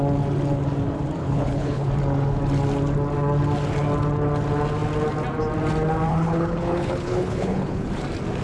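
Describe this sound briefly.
Zivko Edge 540 race plane's six-cylinder piston engine and propeller droning steadily.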